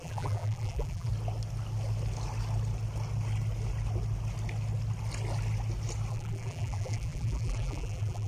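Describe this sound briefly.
Small sea waves lapping and trickling among shoreline rocks, with scattered small splashes and a steady low hum underneath throughout.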